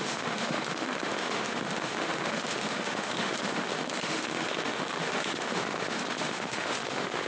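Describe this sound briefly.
Rain falling on an umbrella canopy and splashing onto the ground: a dense, steady hiss of many fine drop hits.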